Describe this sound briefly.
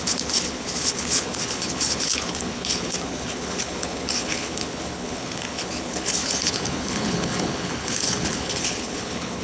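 Origami paper being folded and creased by hand: faint, irregular rustles and crinkles with sharp little clicks as the paper is pressed and pinched into shape.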